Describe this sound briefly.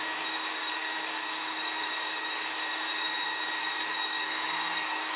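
Electric inflator air pump running at full speed: a loud, steady rush of air over a high motor whine.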